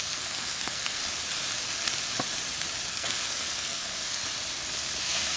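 Strips of chuck steak sizzling on a grill over mesquite lump charcoal: a steady hiss with a few sharp pops scattered through.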